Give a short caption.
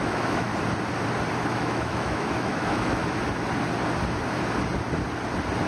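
Electropolishing tank in operation: a steady rushing, water-like noise from the agitated, foaming electrolyte, with a steady low hum underneath.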